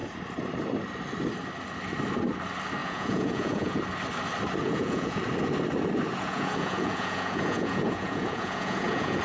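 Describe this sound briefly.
Kubota crawler combine harvester running as it cuts rice.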